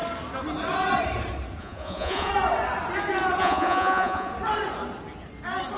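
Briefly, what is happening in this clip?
Indistinct voices of several people talking and calling out in a gymnasium, with low dull thuds underneath.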